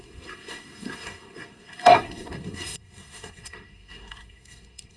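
Kitchenware being handled: a few light clicks, then one sharp metallic clank about one and a half seconds in that rings briefly.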